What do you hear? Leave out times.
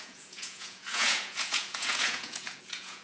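Thin plastic packaging bag crinkling and rustling in several irregular bursts as it is torn and pulled off a stack of new plastic stools.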